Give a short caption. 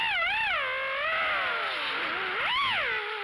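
Racing quadcopter's KingKong 2205 2300kv brushless motors and propellers whining, the pitch rising and falling with the throttle.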